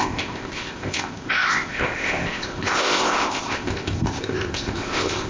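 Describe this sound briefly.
A plastic spoon clicking and scraping in a glass mason jar of milk and soaked Oreo pieces, with mouth noises of eating.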